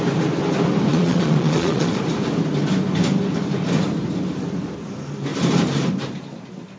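Tosa Electric Railway 700-series tram running, its nose-suspended (tsurikake) traction motors humming, with a few clicks from the wheels on the track. The running noise dies away over the last couple of seconds.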